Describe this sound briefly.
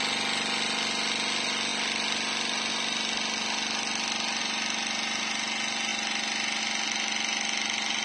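Small electric fan motor running at speed, spinning a metal ball on its shaft against a cable-wound coil: a steady mechanical hum made of several tones.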